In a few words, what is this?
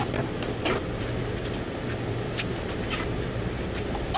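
hand tools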